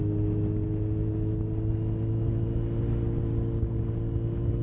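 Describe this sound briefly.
Kawasaki Z900RS inline-four engine running steadily while cruising on the open road, its note rising and falling gently with the throttle, over a constant low rumble.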